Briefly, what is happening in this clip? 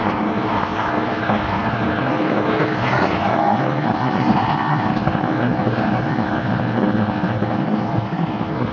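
City trams running on street track amid road traffic, their electric motors giving a whine that rises and falls in pitch as they pass and pull away.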